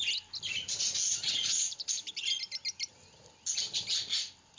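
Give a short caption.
Budgerigars chirping and warbling in a rapid, busy chatter of high chirps and trills, with a few short lulls.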